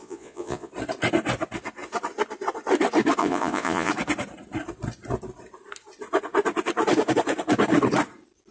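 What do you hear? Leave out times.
Glue being spread over the vanity case's lid in quick back-and-forth scratching strokes, in several stretches with short pauses between them.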